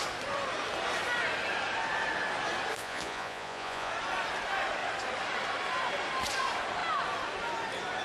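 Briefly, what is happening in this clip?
Boxing arena crowd: a steady din of many voices calling out.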